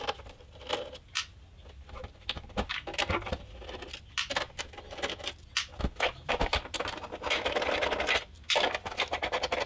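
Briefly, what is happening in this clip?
Clicks, taps and scrapes of a plastic oscilloscope case being handled and unscrewed with a Torx screwdriver.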